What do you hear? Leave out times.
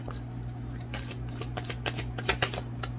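Tarot cards being shuffled and handled.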